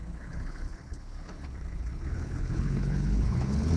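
Toyota Land Cruiser 70-series troop carrier's engine running low, then revving up with a rising pitch from about halfway through as the vehicle pulls away through soft sand, growing louder near the end.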